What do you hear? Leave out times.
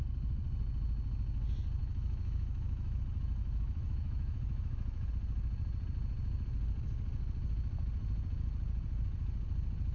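2021 Sinnis Terrain 125's small single-cylinder engine running under the rider.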